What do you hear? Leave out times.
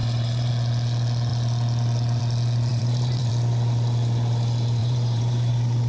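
New Holland Clayson 1545 combine harvester working in a rice crop: a loud, steady engine drone with the even whine of its belt-driven threshing machinery above it.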